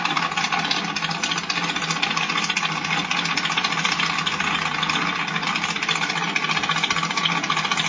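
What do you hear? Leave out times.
Rear-engine dragster's engine idling.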